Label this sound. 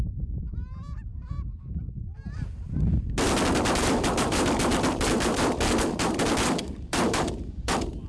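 geese and shotguns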